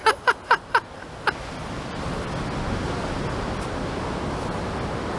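A child's voice in a quick run of short laughing bursts. About one and a half seconds in, a steady rushing of wind and surf swells up and holds.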